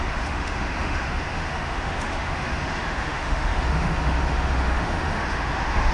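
Steady outdoor rumble of vehicle engines and traffic, with idling emergency vehicles in the lot. A deeper low rumble swells for about a second and a half midway through.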